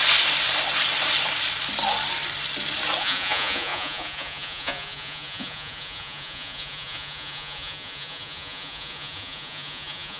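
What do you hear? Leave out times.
Ground chili spice paste poured into hot oil in a wok, frying.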